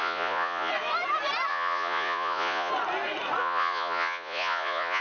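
Many people shouting and talking over one another at once, a continuous tangle of raised voices with no single speaker standing out.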